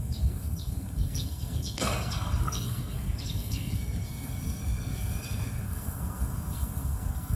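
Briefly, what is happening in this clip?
Open-air ambience.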